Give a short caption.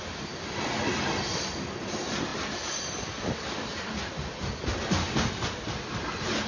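A freight train of high-sided open-top cars rolling past at close range: steel wheels running on the rails, with on-and-off high-pitched wheel squeal and scattered clicks and knocks.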